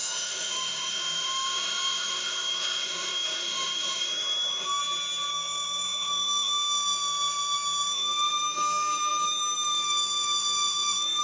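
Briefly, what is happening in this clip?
Small electric drill spinning up and running with a steady high whine while boring a hole in a model's hull.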